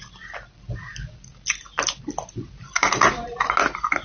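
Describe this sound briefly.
Slate pencil being bitten and chewed close to the microphone: many short, sharp crunches and crackles.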